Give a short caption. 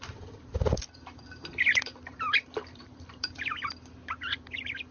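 A white parakeet bathing in a glass of water.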